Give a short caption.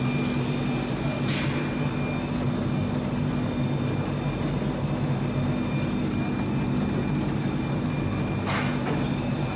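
Wohlenberg Quick Binder hotmelt perfect-binding machine running: a steady mechanical hum with a few sharp clacks.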